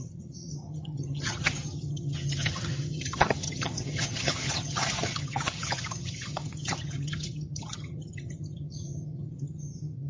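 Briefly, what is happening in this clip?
Hands crumbling clumps of dry red dirt into a basin of muddy water and swirling it.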